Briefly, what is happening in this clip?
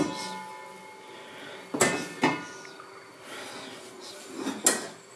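Metal cookware clanking as pots and pans are handled and set down on the stove top.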